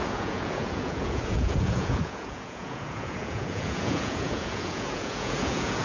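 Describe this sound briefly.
Small waves breaking and washing up the beach.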